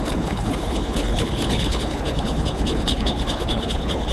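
Cotton swab wet with isopropyl alcohol rubbing over the contacts on a pocket computer's circuit board: a faint run of many quick, short strokes.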